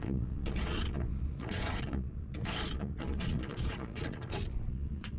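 A ratchet wrench on a socket backing a rusty nut off an old shock absorber's top stud: a series of scraping, grinding strokes as the rusted nut turns, then a quick run of even ratchet clicks, about four a second, near the end.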